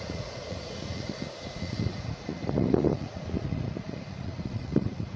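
Twin-engine jet airliner's engines running for takeoff as it rolls away down the runway: a distant uneven rumble with a faint steady whine.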